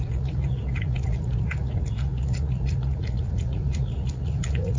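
Cat chewing shredded chicken off a plate, with irregular chewing clicks, over a steady low hum.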